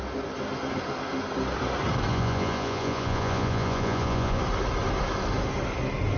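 Small electric water pump running steadily, a constant motor hum.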